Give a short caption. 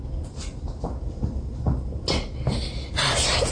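Paper towel being handled and crumpled close by, with a few knocks.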